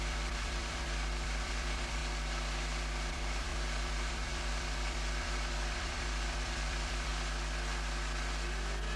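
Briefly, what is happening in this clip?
Ski boat's outboard motor running steadily at towing speed, heard from on board the boat, with an even hiss of wind and rushing wake over it.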